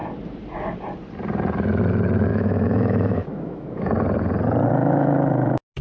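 Deep animal growls: after a quieter start, a long rough growl swells about a second in, pauses briefly, and a second growl rises and cuts off suddenly near the end. A few sharp clicking taps follow right at the end.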